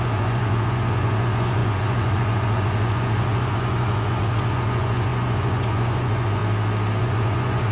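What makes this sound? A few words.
machine hum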